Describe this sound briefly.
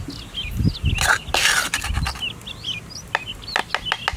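A metal spoon scraping chili paste out of a stone mortar and clinking against a coconut-shell bowl.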